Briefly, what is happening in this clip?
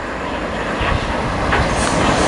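South West Trains Class 455 electric multiple unit approaching and running past along the platform.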